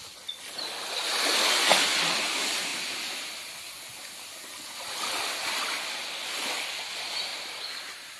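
Small waves washing up onto a dark pebble shore and drawing back, swelling twice, with one short click about one and a half seconds in.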